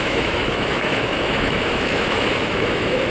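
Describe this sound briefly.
Ice hockey play on the rink: skate blades scraping and carving across the ice.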